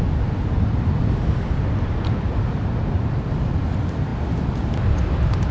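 Steady low wind rumble on the microphone, with a few sharp crackles as a bundle of dry grass tinder catches fire; the loudest pair comes about five and a half seconds in.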